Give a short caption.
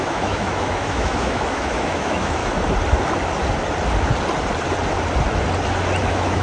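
Steady, faint rush of the Lower Deschutes River flowing nearby, an even hiss of moving water.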